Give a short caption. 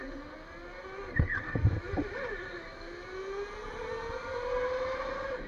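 Electric go-kart motor whine heard from the driver's seat. The pitch falls as the kart slows into a turn and rises again as it accelerates out, with tyres squealing on the concrete floor.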